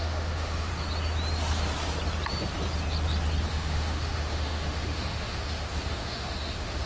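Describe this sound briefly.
Low, steady drone of two distant diesel locomotives working together at the head of a tank-wagon train.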